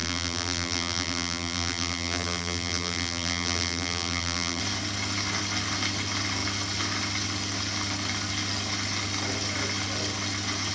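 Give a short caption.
Aquarium pump running: a steady low hum with an even watery hiss.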